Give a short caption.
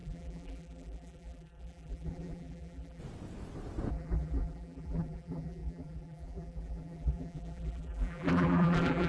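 Thunderstorm: low rumbles of thunder over steady rain.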